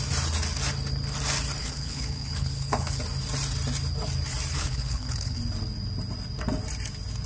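Thin plastic sheet rustling as it is spread out, followed by a few light knocks and clicks as a cardboard box and a metal lamp holder are handled.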